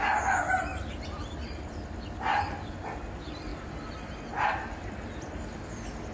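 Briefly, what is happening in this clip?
A black, long-tailed bird calling from a tree.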